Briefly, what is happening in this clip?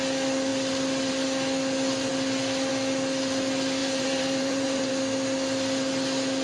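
CNC milling machine cutting a metal part with a small end mill: a steady pitched whine over a cutting hiss.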